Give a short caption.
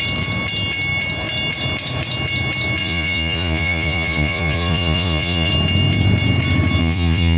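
Railroad grade-crossing warning bells ringing in a rapid, even rhythm as the crossing gates come down.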